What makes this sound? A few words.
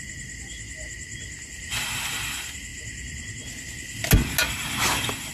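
gas stove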